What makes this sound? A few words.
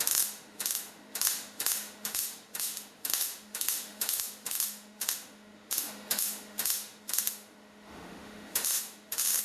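MIG welder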